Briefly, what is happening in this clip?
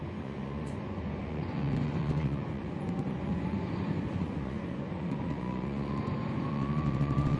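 The Cummins ISL9 inline-six diesel of a 2011 NABI 40-SFW transit bus, heard on board, running up from idle as the bus pulls away. It grows steadily louder.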